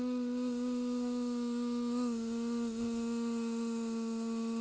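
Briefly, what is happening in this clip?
A person humming one long, loud, steady note that sinks slightly in pitch as it is held.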